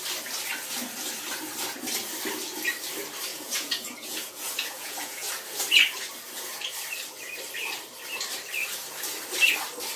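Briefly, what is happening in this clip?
Tap water running into a kitchen sink while things are washed by hand, with a few sharp clinks and knocks.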